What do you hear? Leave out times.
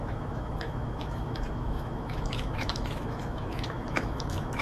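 Toy poodle gnawing a dog chew stick: faint, scattered clicks and crunches of teeth working the chew.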